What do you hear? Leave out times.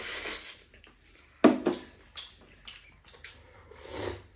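A person eating glass noodles: slurping and chewing.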